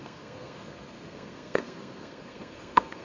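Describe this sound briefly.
Tennis rally.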